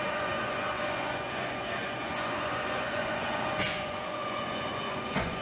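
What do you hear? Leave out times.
Haas ST-20 CNC lathe running under power: a steady machine hum with several even whining tones, broken by a few brief sharp knocks.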